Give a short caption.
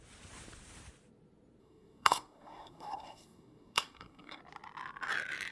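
Foley of a sardine tin being opened.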